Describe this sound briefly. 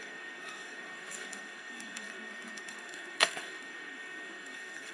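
Packaging being worked open by hand: sparse handling noise.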